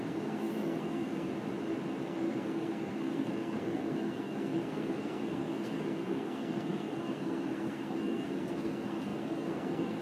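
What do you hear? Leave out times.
Boeing 747-8i cabin noise while taxiing: the GEnx engines running at low taxi power, heard inside the cabin as a steady low hum with a faint high whine.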